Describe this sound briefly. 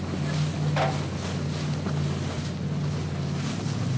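Sound on the water around racing sailing yachts: wind and water noise with a steady engine drone from motorboats and scattered shouted voices.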